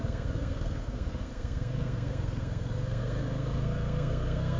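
Motorcycle engine running at low speed, easing off about one and a half seconds in and then picking up again.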